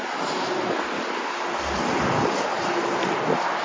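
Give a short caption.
Road traffic noise as a fuel tanker semi-truck rolls past: a steady rush of tyre and road noise rather than a clear engine note.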